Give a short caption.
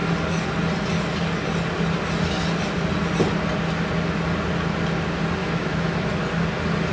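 Steady low mechanical hum with a constant low tone, unchanging throughout.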